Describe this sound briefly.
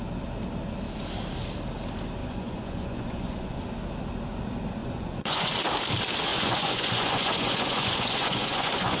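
A steady low rumble.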